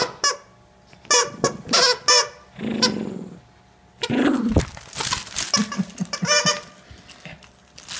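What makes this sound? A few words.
squeaky toy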